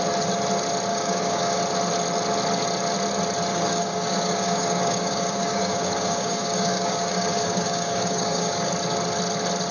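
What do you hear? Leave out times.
TOS SN63B engine lathe turning steel under a heavy roughing cut, 4 mm deep at a high feed of 0.4 mm per revolution. The spindle drive and the carbide tool cutting give a steady, even machining noise with a couple of steady whining tones.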